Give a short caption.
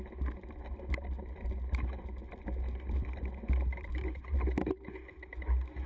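Wind buffeting a moving mountain biker's action-camera microphone as a steady, pulsing low rumble, with scattered rattles and knocks from the bike rolling over grass.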